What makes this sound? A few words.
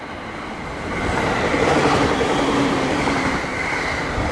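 electric train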